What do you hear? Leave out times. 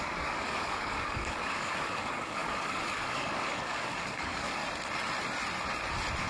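A chakri, a ground spinner firework, spinning on concrete and giving off a steady hiss as its powder burns and throws sparks.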